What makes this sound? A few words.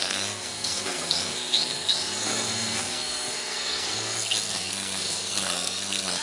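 string trimmer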